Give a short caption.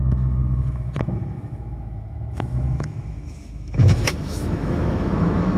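Power window of a Kia Rio operated from the door switch: a click.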